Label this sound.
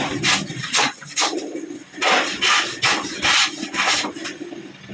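hand plane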